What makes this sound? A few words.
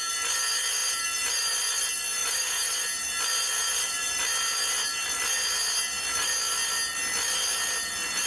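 crossing bell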